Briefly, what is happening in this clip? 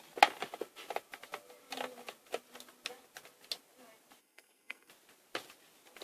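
Irregular soft clicks, taps and rustles of things being handled and moved about.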